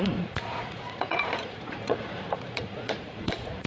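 Sharp metal-on-metal taps of a hammer and screwdriver against the metal housing of a truck starter motor being dismantled, about ten uneven knocks.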